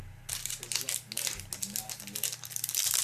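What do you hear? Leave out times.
Foil wrapper of a trading card pack being torn open and crinkled by hand, in dense irregular crackles. There is a dull thump just before the crinkling starts.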